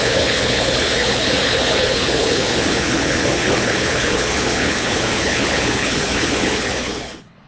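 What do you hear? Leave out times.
A low steady hum with a few clicks.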